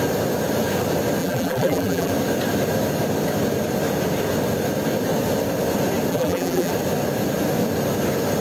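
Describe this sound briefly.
Steady, loud rushing noise of a commercial frying kitchen, with deep fryers going, unbroken and even throughout.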